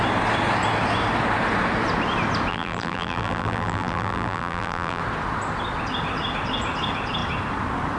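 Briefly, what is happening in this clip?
Northern mockingbird singing.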